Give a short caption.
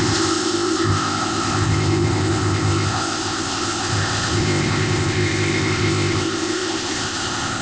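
CNC milling machine contouring an aluminum knife-blade blank with a small end mill: a steady spindle whine over the hiss of the air-mist coolant.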